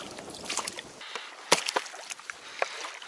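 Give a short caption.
Water noise around an inflatable boat in a reed channel, a steady rushing hiss.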